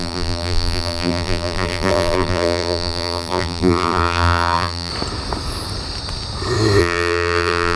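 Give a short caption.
Night insects chirping in a steady, evenly pulsing high-pitched chorus.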